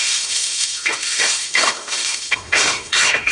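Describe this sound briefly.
Wooden spatula scraping fried onions off a flat tawa into a glass bowl.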